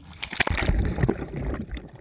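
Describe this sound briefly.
Pool water splashing and rushing around a kayak as it capsizes and is rolled back upright with hand paddles, in several loud, irregular bursts of splashing. Between the bursts the sound turns dull and muffled while the microphone is underwater.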